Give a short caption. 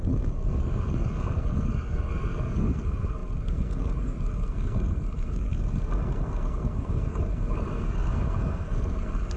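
Wind buffeting the microphone of a camera riding on a moving bicycle, with tyre rumble and scattered rattles over a rough lane surface.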